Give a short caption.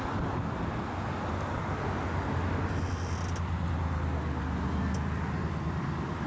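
A-10 Thunderbolt II's twin turbofan engines droning steadily as the jet passes overhead, mixed with road traffic.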